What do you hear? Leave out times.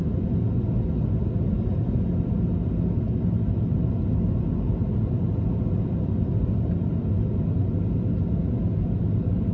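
Steady low rumble of a Boeing 737-800's CFM56 jet engines and the airflow over the fuselage, heard from inside the passenger cabin in flight.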